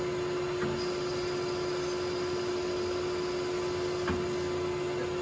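Manual metal lathe running with a steady hum while turning the outside of a workpiece. Right at the end there is a sharp click, and the hum stops.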